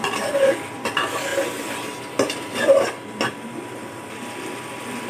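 A metal spoon stirring and scraping fried fish pieces through thick masala in an aluminium pot, with several clinks against the pot in the first half, over a steady sizzle of the masala. The fish is being sautéed (koshano) in the spice paste.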